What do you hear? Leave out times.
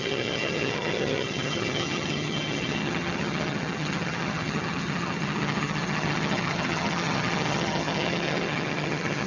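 Farm tractors' diesel engines running as they drive past one after another.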